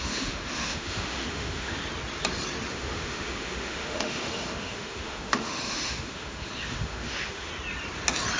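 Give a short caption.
A metal ladle stirring and scraping a thick, simmering glutinous-rice mixture in a wide metal pan, with a few sharp clicks along the way.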